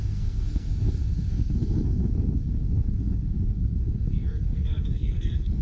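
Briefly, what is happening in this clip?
Two marine air conditioners, a Dometic 12,000 BTU and a Mabru 4,200 BTU unit, running with a steady low hum.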